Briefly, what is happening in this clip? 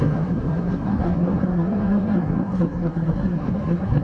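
Tram running along its rails, heard from inside the car: a steady, loud low rumble of wheels and running gear.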